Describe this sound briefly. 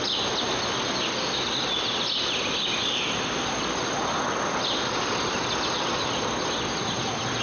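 Outdoor ambience of insects: a steady, high-pitched insect drone.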